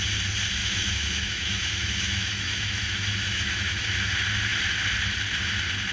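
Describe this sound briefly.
Motorcycle under way: the engine's steady low rumble under a constant rush of wind noise on the microphone.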